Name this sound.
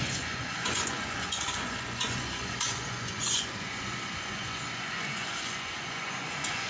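spoon and plate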